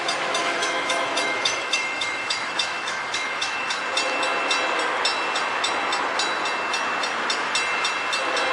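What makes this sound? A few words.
crossing bell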